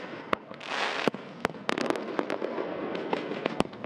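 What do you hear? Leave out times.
Fireworks display: aerial shells and rising comets going off in a continuous barrage of bangs and crackling.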